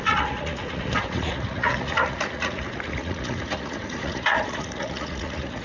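Yanmar inboard marine diesel engine running steadily. A few short knocks and scrapes sound over it, the loudest about three-quarters of the way in.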